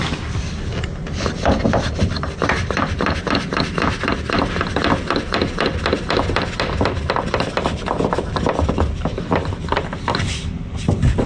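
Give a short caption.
SeaSucker vacuum-cup mounts being handled and their hand plunger pumps worked to draw the pads down: a run of quick clicks and knocks, with rubbing against the mounts.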